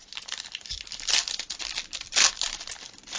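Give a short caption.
Foil wrapper of a 2018 Topps Inception baseball card pack being torn open and handled.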